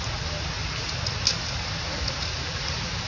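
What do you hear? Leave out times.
Steady outdoor background hiss with a low rumble and a few faint clicks; no monkey calls.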